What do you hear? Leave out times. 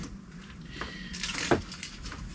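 Scattered clicks and knocks of cables and plastic connectors being handled and pushed into place behind a boat's helm console, over a faint steady low hum.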